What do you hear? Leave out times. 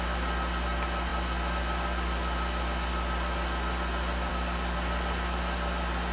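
Monarch 10EE lathe running steadily.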